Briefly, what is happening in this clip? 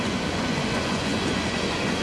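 Manifest freight train's cars rolling steadily past, wheels clicking over the rail joints with a continuous rattle.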